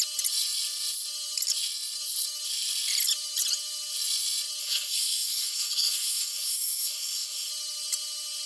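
Bench grinder running with a steady whine while old bolts are held against its spinning wheel to clean them. Each contact gives a short hissing scrub, with a few sharp clicks among them.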